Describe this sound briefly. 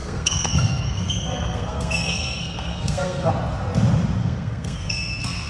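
Badminton play in a sports hall: racket strikes on the shuttlecock as sharp clicks, sneakers squeaking briefly on the court floor, and indistinct players' voices, all echoing in the hall.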